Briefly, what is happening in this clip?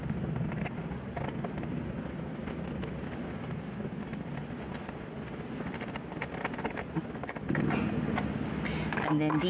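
Light metallic clicks and clinks of a hand tool on a car battery's terminal clamp as it is tightened, scattered over a steady background hum.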